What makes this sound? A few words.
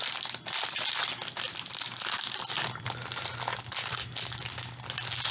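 snack wrapper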